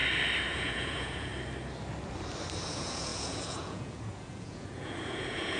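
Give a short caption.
A woman breathing slowly and audibly in long, paced breaths.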